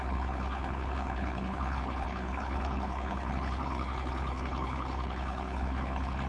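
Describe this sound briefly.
Audi A7 3.0T's supercharged V6 idling steadily through an Armytrix cat-back valvetronic exhaust, a deep, even exhaust note that holds constant pitch without revving.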